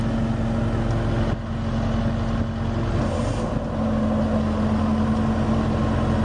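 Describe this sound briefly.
A Ford 7.3-litre V8 diesel engine in a Ford F550 truck, running steadily with an even low drone.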